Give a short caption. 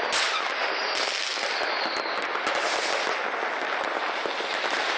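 New Year's Eve fireworks and firecrackers going off all across a town at once: a dense, unbroken crackle of many bangs, with a few whistles among them.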